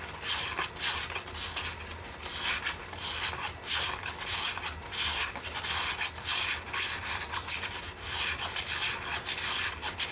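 Cardboard baseball cards sliding against one another as a stack is thumbed through by hand, the front card moved to the back again and again. The result is a run of quick, irregular rubbing swishes.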